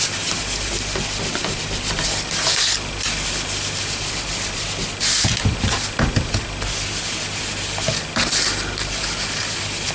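Ink blending brush rubbed over cardstock: a faint scratchy brushing that comes in about four short spells, with a couple of light clicks.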